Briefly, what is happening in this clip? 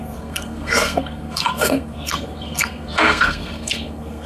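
Close-up eating sounds.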